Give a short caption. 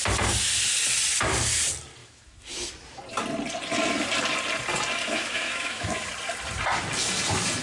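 Bathroom sink faucet running into the basin.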